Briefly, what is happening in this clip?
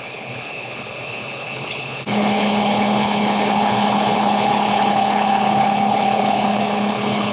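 Belt grinder running with a steady whine while a steel knife blade is held against the belt to grind its bevels. In two long stretches the grinding hiss rises high and loud, easing off between them.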